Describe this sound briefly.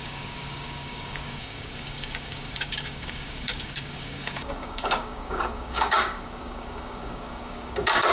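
Hand screwdriver driving the screws of a metal deadbolt latch faceplate into a wooden door edge: scattered small clicks and scrapes of the tip in the screw heads.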